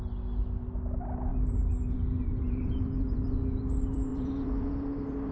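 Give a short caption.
A car being driven, with a steady engine and drivetrain hum whose pitch slowly rises and falls with road speed over a continuous low road rumble.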